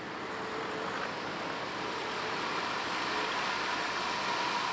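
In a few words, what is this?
diesel locomotive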